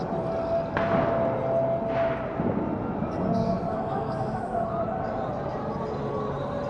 friedelstraße: hobrechtbrücke - public viewing
WM world championship 2010. people watching tv in the streets. germany wins 4:1 over england.
Berlin, Germany